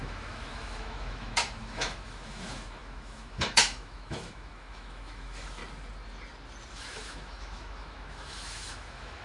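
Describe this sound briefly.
Steel plastering trowel working over a stiffening multi-finish skim coat in the final trowelling: faint scraping with a few sharp clicks and knocks.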